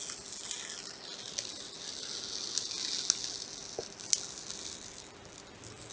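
Protective plastic film being slowly peeled off the front glass of an Azure Kinect DK camera: a faint, soft crackling hiss with a few small ticks, dying away about four and a half seconds in.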